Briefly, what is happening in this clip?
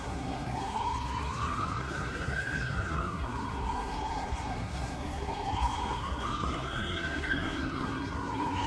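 A siren wailing.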